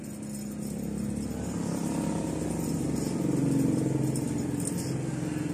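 A motor vehicle's engine passing by. It grows louder to a peak about three and a half seconds in, then fades away.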